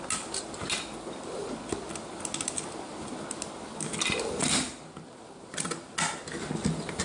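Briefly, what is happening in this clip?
Small screwdriver tightening a wire into the brass screw terminal of a switch on a plastic extension board: scattered light clicks and scrapes of metal on the screw and plastic.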